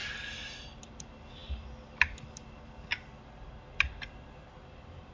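Scattered sharp clicks from working a computer's mouse and keys, about eight over a few seconds, some in quick pairs, after a short soft hiss at the start.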